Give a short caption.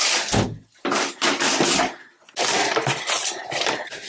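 A white uPVC window being handled as its handle is worked.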